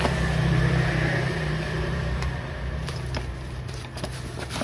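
Light clicks and rustles of hands handling parts in a bubble-wrap-lined plastic tool case, over a steady low hum that slowly fades.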